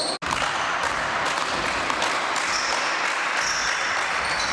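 Basketball game sounds in a sports hall: a ball bouncing on the court floor and short high squeaks over a steady hall noise. The sound cuts out for an instant less than half a second in.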